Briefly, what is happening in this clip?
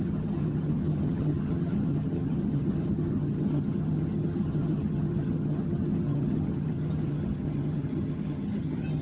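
Boeing 737-800 cabin noise over the wing during the landing rollout.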